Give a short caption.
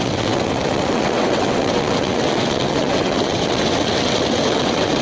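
Motorcycle riding at road speed heard from a helmet camera: a steady rush of wind over the helmet-mounted microphone.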